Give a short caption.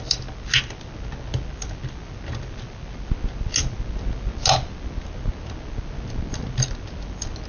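Lock pick and pin tumblers clicking inside an Iseo F5 euro cylinder with five security pins, as a curved half-diamond pick works the pins under a tension wrench.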